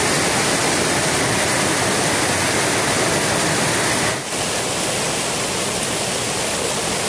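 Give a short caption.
Steady rush of a rocky river's rapids and small falls, an even roar of water.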